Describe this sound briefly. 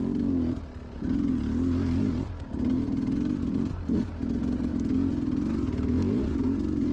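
300 cc two-stroke dirt bike engine revving up and down under constant throttle changes, with short drops in between.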